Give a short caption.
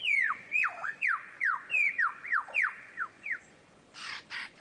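Bird-of-paradise calls from a lure recording: repeated downward-sweeping whistled notes.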